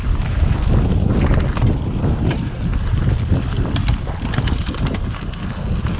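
Wind buffeting a camera microphone on a bicycle rolling down a dirt singletrack, with the crunch of tyres and scattered clicks and rattles from the bike over rough ground, thickest about four to five seconds in.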